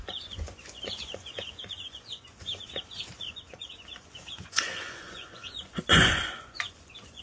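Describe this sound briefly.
A brood of five-day-old Buff Orpington chicks peeping continuously, many short high chirps overlapping.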